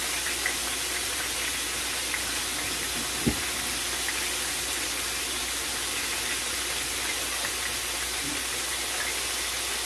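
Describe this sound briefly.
Steady sizzle of breaded chicken breasts frying in oil in a skillet, over a low hum.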